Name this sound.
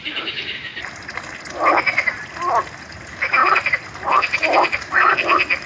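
frog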